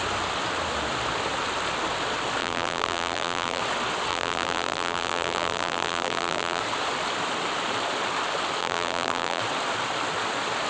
Tech Note : SP-TFB-2 binaural microphones → Sony PCM-M10, listen with headphones.
France métropolitaine, France